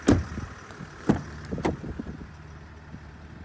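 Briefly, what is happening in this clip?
Land Rover Discovery 4 doors being shut with solid thuds.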